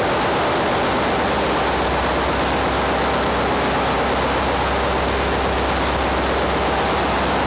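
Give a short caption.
Loud, steady engine-room machinery noise: a constant low drone under a broad hiss that never lets up.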